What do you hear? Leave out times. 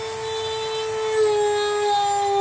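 Small handheld rotary tool running with a steady high whine.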